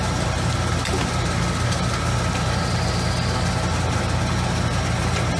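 A steady low mechanical hum, with one sharp click about half a second in.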